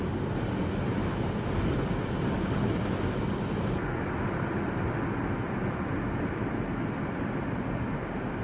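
Steady engine and tyre noise of a car on the move, heard from inside its cabin. About four seconds in, the sound turns suddenly duller.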